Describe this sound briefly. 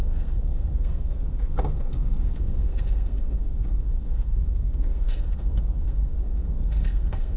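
Steady low rumble of a Toyota 4Runner V8 driving on a trail, with a few faint knocks.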